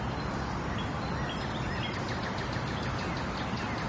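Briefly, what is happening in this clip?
Small birds chirping in short repeated runs over a steady background hiss of outdoor ambience.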